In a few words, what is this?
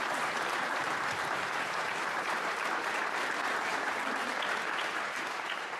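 applause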